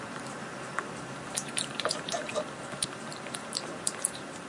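Close-miked eating sounds of someone chewing soft cake: irregular small wet clicks and squishes from the mouth.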